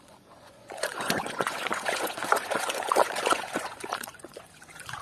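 Muddy water sloshing and splashing in a plastic tub as a toy van is swished back and forth to wash it, starting about a second in.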